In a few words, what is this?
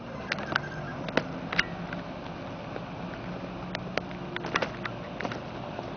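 traffic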